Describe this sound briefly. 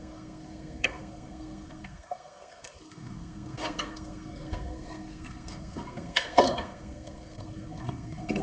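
Irregular clicks, taps and knocks of small plastic and metal parts being handled and fitted into an amplifier chassis.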